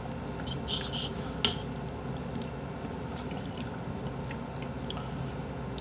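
Close-miked chewing of black-bean-sauce instant noodles (Jjapaghetti): faint wet mouth smacks and clicks, a few sharper ones about one, one and a half and three and a half seconds in.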